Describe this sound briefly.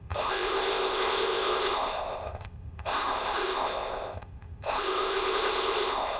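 Black & Decker cordless drill driver with a screwdriver bit, spinning freely with no load. The trigger is pulled about a dozen times.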